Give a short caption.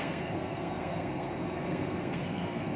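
A metal baking tray is handled at a countertop electric oven.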